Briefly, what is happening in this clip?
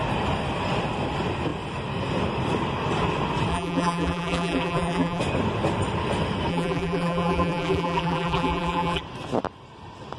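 Container wagons of a freight train rolling past at close range, a steady rumble and rattle of steel wheels on the rails.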